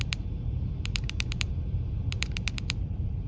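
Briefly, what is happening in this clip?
Keypad buttons of a Baofeng UV-5R handheld radio clicked in quick runs of two to four presses, again and again, as memory channels are stepped through and deleted one by one. A steady low rumble runs underneath.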